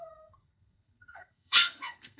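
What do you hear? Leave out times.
Yorkshire terriers barking in separate short barks. A few sharp yaps come first.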